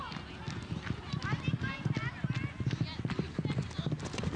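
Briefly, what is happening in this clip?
Horse galloping on arena dirt.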